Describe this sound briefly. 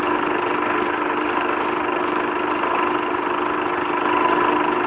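Steady hum of workshop machinery running.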